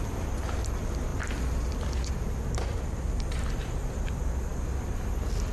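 Footsteps on rubble and grit, short crisp crunches at an irregular walking pace, over a steady low rumble on the microphone.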